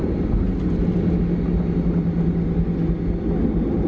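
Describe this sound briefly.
Steady cabin noise of a Boeing 737-800 taxiing: a low rumble from its CFM56 engines at taxi power and the rolling airframe, heard inside the cabin.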